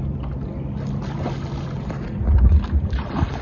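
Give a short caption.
A steady low motor hum over wind and water noise.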